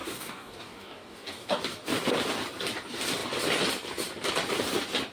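Plastic packaging bags rustling and crinkling as they are handled. The rustle is irregular, soft at first and louder from about one and a half seconds in.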